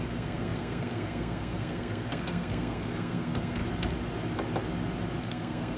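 Computer keyboard being typed on: about a dozen short, irregular key clicks over a steady low hum.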